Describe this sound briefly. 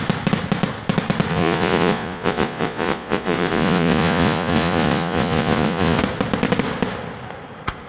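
Daytime aerial fireworks shells bursting overhead in sharp bangs.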